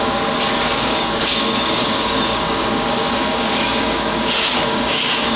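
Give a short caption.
A steady machine hum with several fixed tones.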